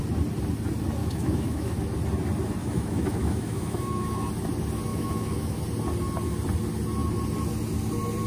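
Diesel engines of an asphalt paver and a skid-steer loader running steadily, with rakes scraping through fresh asphalt. From about three and a half seconds in, a reversing alarm beeps over and over.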